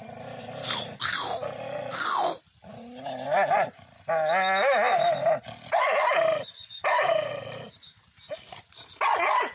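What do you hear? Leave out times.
Chained dog barking and growling in repeated bouts: several sharp, loud barks between longer, wavering growls.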